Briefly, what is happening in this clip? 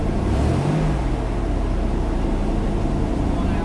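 Chevy Silverado 1500's exhaust at the tailpipe, the engine idling steadily, running with a newly installed catalytic converter.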